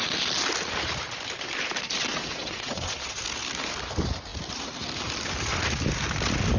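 Inovik cross-country skis sliding over wet, thawing spring snow: a steady scraping hiss with many small crunches and crackles. A low rumble comes in near the end.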